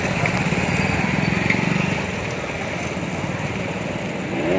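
A small vehicle engine idling with a steady, rapid pulse, dying away about halfway through. A man starts speaking near the end.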